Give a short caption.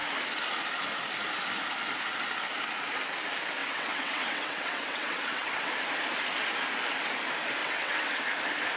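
Toy electric trains running on three-rail tinplate track: Marx 1666 locomotives and a tin-lithograph train whose motors and wheels make a steady whirring rattle.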